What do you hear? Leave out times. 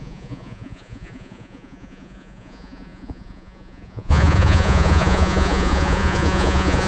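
A Land Rover Discovery's 300Tdi turbodiesel runs at low revs, heard fairly quietly.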